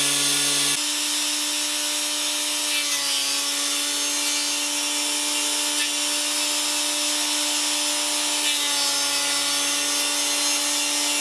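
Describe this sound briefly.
Electric thickness planer running and planing wood: a steady whine over a hiss of cutting, its pitch stepping up or down a few times as the load changes.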